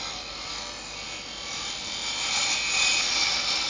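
Wood lathe with a 1/8-inch high-speed-steel parting tool cutting into the end of a spinning spindle blank: a steady hiss of shavings that grows louder, with a brief dip near the end.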